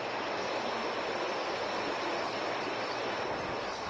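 Steady rush of flowing river water, an even noise with no pitch to it.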